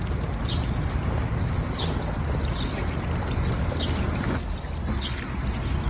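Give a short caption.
Water pouring from a watering can's spout onto planter soil and leaves, a steady splashing trickle. A bird chirps in short, evenly repeated notes over it.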